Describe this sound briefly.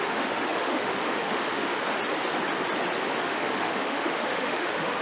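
Fast-flowing river rushing over rocks and rapids, a steady continuous rush of water.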